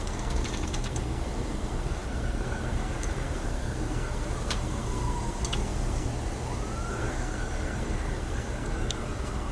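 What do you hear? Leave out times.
Tormach PCNC mill making a finishing pass in aluminium, heard faintly: a machine whine that rises in pitch, holds.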